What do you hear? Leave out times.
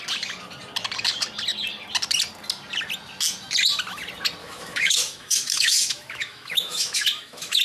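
Budgerigars chattering: a rapid, irregular stream of short high chirps and warbles.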